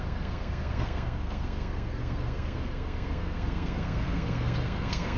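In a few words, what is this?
traffic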